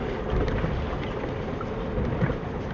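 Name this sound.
boat engine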